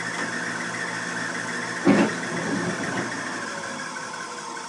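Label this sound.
gas furnace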